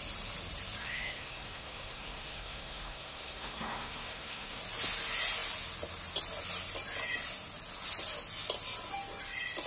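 A thick spiced potato curry sizzling steadily in a kadai as it is fried down. From about four and a half seconds in, a flat metal spatula scrapes and stirs through it in quick, irregular strokes.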